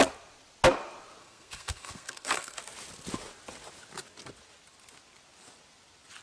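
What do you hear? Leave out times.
Wooden mallet driving wooden wedges into a birch log.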